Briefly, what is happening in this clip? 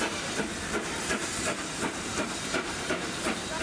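BR Standard Class 7 Pacific 70000 Britannia working a train: regular steam exhaust beats with hissing steam.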